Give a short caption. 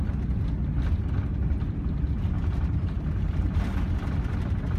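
Cabin noise of an Airbus A380-800 during takeoff: a loud, steady, low rumble of its Rolls-Royce Trent 900 engines and the airframe, with a few faint clicks and rattles.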